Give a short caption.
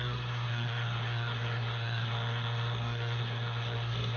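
Tractor diesel engine running steadily under load while it drives a rotary tiller through the soil.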